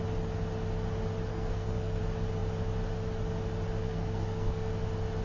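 Steady background hum with a constant higher tone over faint hiss; nothing else happens.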